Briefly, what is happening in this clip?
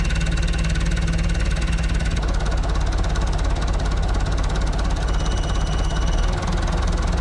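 Massey Ferguson 165 tractor engine running.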